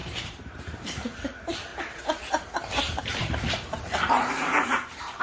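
Puppies playing together, giving a run of short yips and whimpers over the scuffle of their bodies on the couch.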